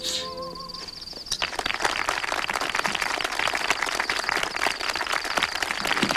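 The last held notes of a soprano aria with orchestra fade out. From about one and a half seconds in, a crowd of listeners applauds with dense, steady clapping.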